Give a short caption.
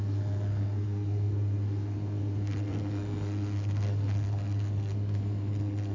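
ATR 72 turboprop engine and propeller at climb power just after takeoff: a steady, loud drone with a deep propeller hum, heard inside the cabin beside the engine.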